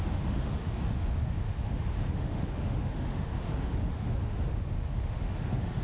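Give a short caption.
Steady low rumble of wind buffeting the microphone of a camera mounted on a moving car, mixed with the car's road noise at a steady cruising speed.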